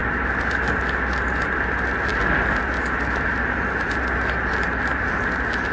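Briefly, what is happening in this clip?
Puppy suckling at its mother's teat: many small, irregular wet clicks and smacks over a steady high-pitched hum.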